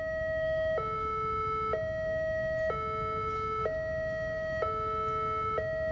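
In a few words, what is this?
level crossing alarm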